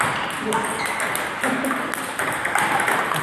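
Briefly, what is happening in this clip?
Table tennis balls clicking on paddles and tables in rallies, many quick hits in irregular succession, with voices in the background.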